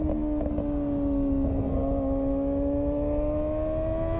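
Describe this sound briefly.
Sport motorcycle engine under way at speed. The revs hold steady.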